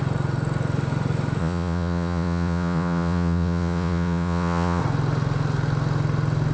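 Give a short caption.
Royal Enfield Classic 350 single-cylinder engine running through a Hitchcock's de-cat exhaust pipe while the bike is ridden on the road. The engine note shifts pitch a few times as the revs change.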